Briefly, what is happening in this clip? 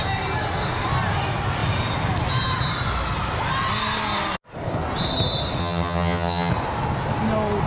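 Indoor volleyball play in a large hall: the ball being hit, sneakers squeaking on the court, and a steady babble of many players' and spectators' voices.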